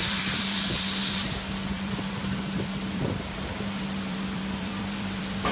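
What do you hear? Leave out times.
Ice vending machine dispensing a bag of ice.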